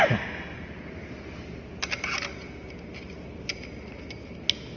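Hand work on a centrifugal pump shaft and housing. A sudden loud scrape with falling pitch right at the start, then a quick run of light metallic clicks about two seconds in, and two single ticks later as small steel parts are handled and fitted.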